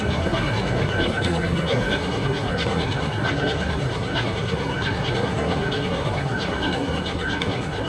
Grachtengordel-Zuid, Amsterdam, Niederlande - Herengracht Utrechtsestraat, Amsterdam - Amsterdam Light Festival.
Herengracht Utrechtsestraat, Amsterdam - Amsterdam Light Festival.
[Hi-MD-recorder Sony MZ-NH900, Beyerdynamic MCE 82]